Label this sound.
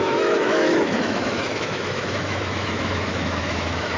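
steam locomotive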